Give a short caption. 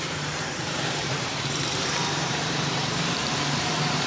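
A motor vehicle engine running steadily, heard as a continuous low hum under faint background noise.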